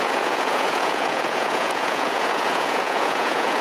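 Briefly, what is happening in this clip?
Heavy rain falling steadily on grass and wet concrete, an even hiss of drops.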